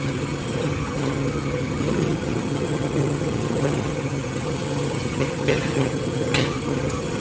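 JCB 3DX backhoe loader's diesel engine running steadily while the backhoe arm works its bucket through wet mud. Two short, sharp knocks come about two-thirds of the way through.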